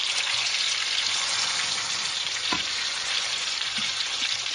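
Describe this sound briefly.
Ground-beef hamburger patties sizzling as they fry in a pan.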